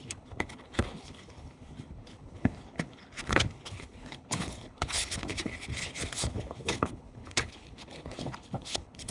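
A manila paper envelope being opened by hand and a card pulled out: irregular paper rustling with small sharp clicks, busiest around the middle.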